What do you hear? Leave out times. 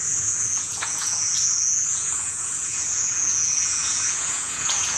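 Steady, high-pitched insect chorus that wavers slightly, with a few sharp clicks.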